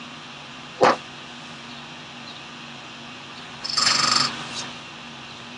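A single sharp click about a second in, then a brief pitched sound lasting about half a second a little before the two-thirds point, over a faint steady hum; otherwise near silence.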